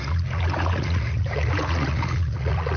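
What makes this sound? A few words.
water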